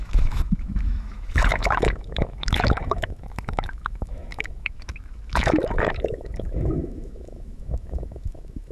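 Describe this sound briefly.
Underwater water noise heard through a camera housing: uneven swishing and gurgling with a low rumble.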